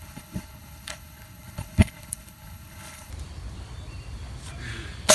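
A single air rifle shot near the end, a sharp crack with a short ringing tail, over quiet outdoor background.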